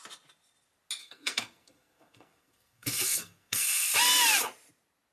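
Air-hydraulic rivet nut gun setting a rivet nut: a few light clicks of the plate against the nose, then a short loud burst from the pull stroke about three seconds in. This is followed by about a second of louder air-motor whine, rising and falling in pitch, as the mandrel automatically unwinds out of the set nut. The whine stops suddenly.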